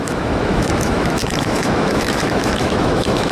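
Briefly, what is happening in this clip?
Steady wind and surf noise on the microphone.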